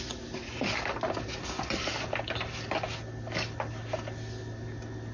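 A metal spoon scraping and tapping in a plastic bowl of kidney bean filling, a few faint light clicks over a steady low hum.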